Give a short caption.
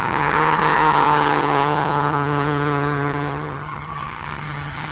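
Mercedes CLA test cars driven hard past a trackside microphone, the engine note climbing and dropping with gear changes over several separate pass-bys.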